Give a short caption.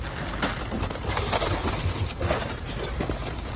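Plastic bags and packaging rustling and crinkling with many small irregular crackles as trash in a dumpster is rummaged through by hand.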